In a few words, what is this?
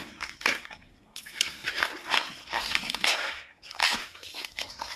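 bubble wrap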